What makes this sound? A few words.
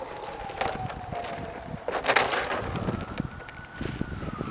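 sled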